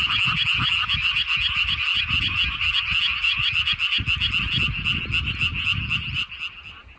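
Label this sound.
frog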